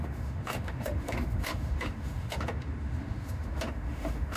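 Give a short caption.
Spanner working the nuts of a car battery's hold-down clamp tight.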